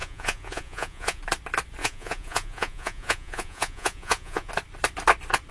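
A deck of tarot cards being shuffled by hand, giving a rapid, even run of crisp card snaps that stops shortly before the end.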